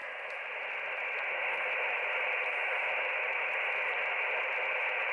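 Shortwave static hiss from an Icom IC-718 HF transceiver's speaker, receiving upper sideband on 5330.5 kHz in the 60-metre band with no station on the frequency. The hiss is squeezed into a narrow voice-width band by the receiver's filter and gets a little louder about half a second in.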